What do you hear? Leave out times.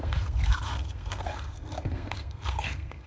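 Freezer frost being bitten and chewed close to the microphone: dense, irregular crunching, over a steady low hum.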